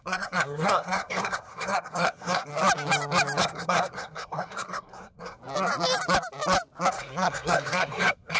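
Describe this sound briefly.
Canada geese honking and calling close up, several voices overlapping. Many sharp clicks and taps run throughout.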